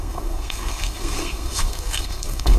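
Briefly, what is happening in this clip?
Oil-painting brushwork: faint scratchy brush strokes.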